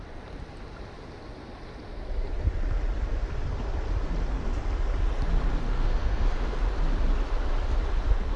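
Shallow creek water rushing over rocks, heard close at the water's surface. It grows louder, with a heavier low rumble, about two and a half seconds in, and cuts off suddenly at the end.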